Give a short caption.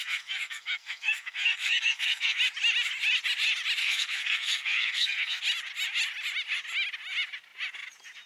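A group of acorn woodpeckers calling together in a rapid, overlapping chorus of repeated waka-waka calls, the call a group gives when it gets together.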